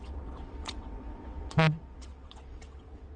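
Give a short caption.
Close-up chewing of a mouthful of double cheeseburger, with many small wet mouth clicks.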